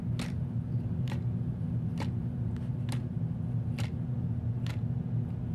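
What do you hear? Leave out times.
Laser-cut wooden Galileo escapement clock running.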